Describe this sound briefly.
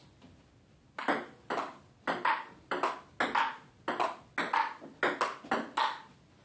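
Table tennis ball clicking off the table and paddles: three spaced clicks.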